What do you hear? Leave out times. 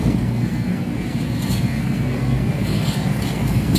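Street traffic.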